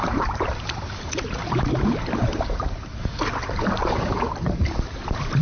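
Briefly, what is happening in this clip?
Kayak paddle strokes: the blades dipping and splashing in the lake water, several times over, with wind rumbling on the microphone underneath.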